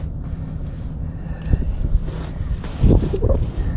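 Wind buffeting the microphone as a low rumble, with a stronger gust about three seconds in.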